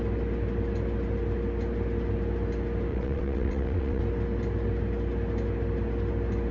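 Steady room hum with a few steady tones in it, and a faint tick repeating about once a second.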